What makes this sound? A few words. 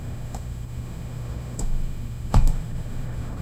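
computer mouse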